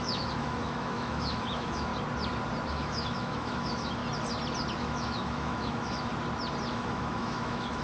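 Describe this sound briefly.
A flock of house sparrows chirping: many short, quick chirps throughout.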